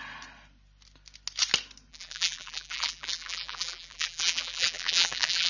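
Foil Pokémon booster-pack wrapper being torn open and crinkled by hand. It is quiet at first, then from about a second in comes a quick run of sharp crackles as the foil rips and crumples.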